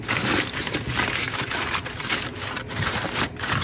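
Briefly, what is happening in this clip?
Aluminum foil crinkling and rustling as it is pulled open and folded back by gloved hands, in quick irregular rustles.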